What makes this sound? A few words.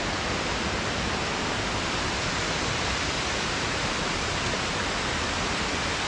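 waterfall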